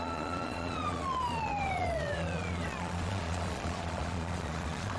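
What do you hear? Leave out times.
Police car siren holding its pitch.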